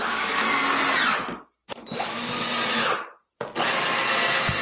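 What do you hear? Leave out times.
Cordless drill driving screws into willow sticks.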